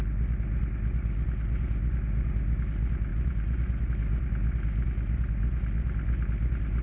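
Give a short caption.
Light single-engine propeller plane's engine and propeller droning steadily, heard from inside the cockpit on the approach to landing.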